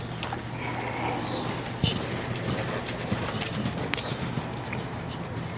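A horse's hooves cantering on sand arena footing, an uneven run of soft knocks. One sharper, louder knock comes about one and a half seconds in.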